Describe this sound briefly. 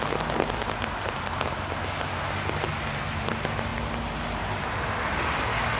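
Heavy rain falling: a steady hiss dotted with sharp, close drop impacts.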